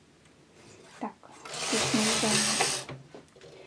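Carriage of a Silver Reed domestic knitting machine pushed across the needle bed for one row, a rasping slide of about a second and a half. Partial knitting is engaged, so the pass knits only the working needles and wraps the end stitch while the neckline corner is shaped.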